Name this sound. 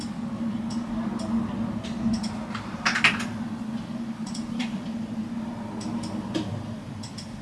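computer keyboard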